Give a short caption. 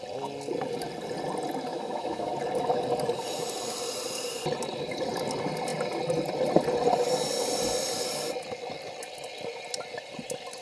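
Underwater sound of a scuba diver breathing through a regulator, heard through the camera housing.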